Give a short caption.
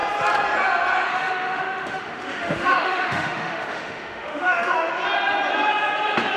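Futsal ball being kicked and bouncing on the hard floor of a large, echoing sports hall, with players shouting and calling to each other throughout.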